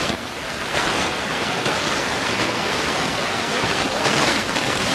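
Steady rushing noise of wind on a camcorder microphone, with faint voices in the background.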